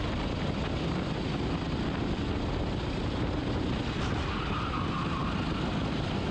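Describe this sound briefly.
Rental racing kart's engine running hard through a lap, heard onboard.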